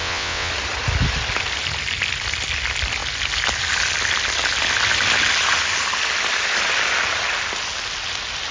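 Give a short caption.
Beef tail pieces sizzling as they fry in hot oil in a wide shallow pan, a steady hiss that swells as the pan fills.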